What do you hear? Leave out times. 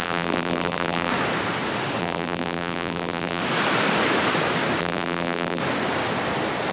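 Sea surf breaking and washing up a sandy beach.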